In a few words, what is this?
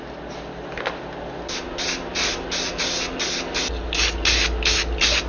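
angle grinder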